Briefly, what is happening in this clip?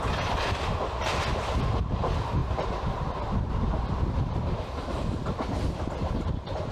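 Passenger train running on the rails, heard from on board.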